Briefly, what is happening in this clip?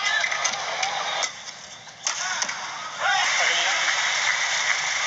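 Badminton rally.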